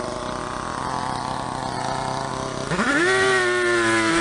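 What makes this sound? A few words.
chainsaw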